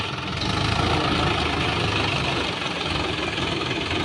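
Swaraj 843 XM tractor's three-cylinder diesel engine running steadily while the tractor drives through shallow water with a rotavator mounted behind; it gets a little louder about a second in.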